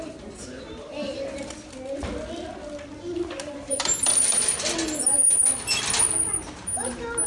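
A small rodent running in a wire-mesh exercise wheel, which rattles and jingles with high metallic squeaks, starting about four seconds in.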